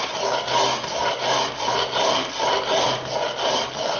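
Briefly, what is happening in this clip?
Small steel wire brush scrubbing rust off an old iron areca nut cutter in rapid back-and-forth strokes.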